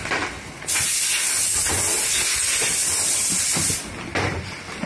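A loud steady hiss that starts abruptly about a second in and cuts off about three seconds later, with knocks of goods being handled and dropped into a cardboard carton before and after it.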